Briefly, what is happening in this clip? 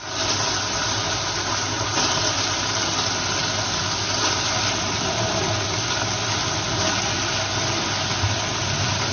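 Longanisa sausages sizzling as they fry in oil in a nonstick pan.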